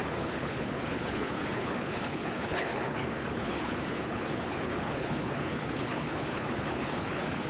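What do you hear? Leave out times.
Steady noise of tracked excavators working and travelling, with a clanking, clickety-clack quality and a few scattered knocks.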